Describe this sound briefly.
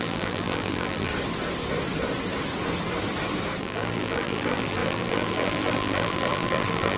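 O gauge model steam locomotive running on the layout, its sound system giving a steady rhythmic chuffing hiss over the hum of the wheels and motor on the three-rail track.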